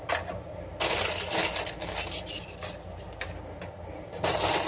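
Plastic wrapper of a packet of María biscuits crinkling in short bursts as biscuits are pulled out of it, about a second in and again near the end.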